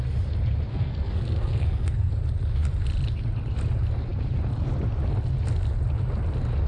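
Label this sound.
wind and tyres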